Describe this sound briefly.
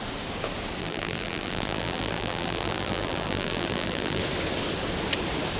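Steady rush of river water pouring over a low rock ledge.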